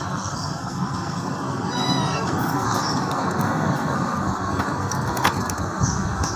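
Cat meowing: a short high-pitched mew about two seconds in and another at the very end, over steady background noise.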